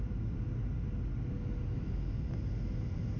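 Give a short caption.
Steady roar of a jet airliner's engines and rushing air inside the cabin during the descent to landing.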